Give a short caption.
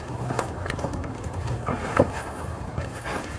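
A car battery being worked loose and lifted out of its tray: irregular knocks, clicks and scrapes of the plastic case and handle against the engine bay, with keys jangling.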